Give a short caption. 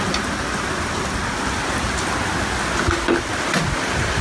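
Steady rain falling on and around a travel trailer, with scattered knocks and clicks as someone enters through the trailer's door.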